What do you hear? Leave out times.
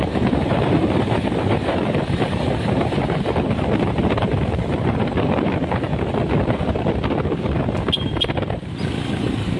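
Wind buffeting the microphone and the road noise of a motorcycle travelling at highway speed, a steady rushing with no engine note standing out.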